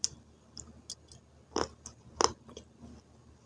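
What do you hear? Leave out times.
Close-up crunching of dry multani mitti (Fuller's earth) clay sticks being bitten and chewed. Sharp, crackly crunches come at irregular intervals.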